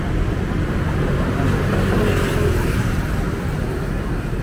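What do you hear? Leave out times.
Road traffic: a steady rumble of passing cars and motorcycles.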